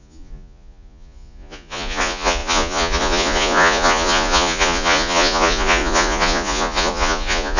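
A small group clapping, starting suddenly about one and a half seconds in and going on steadily: dense, irregular claps.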